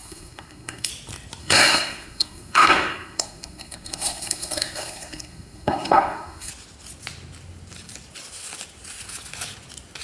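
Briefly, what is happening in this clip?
Hard plastic tumbler cups being handled over a glass dish: scattered sharp plastic clicks and clacks.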